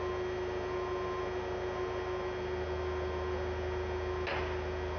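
Alzmetall AB4SV gear-driven drill press running with its power down feed engaged: a steady low hum with a steady mid-pitched tone over it, and one short click about four and a half seconds in.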